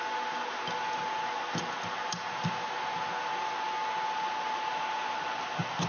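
A steady whirring hum, with a few light clicks and knocks from a wiper blade's plastic clip being worked onto the wiper arm, a cluster about two seconds in and two more near the end.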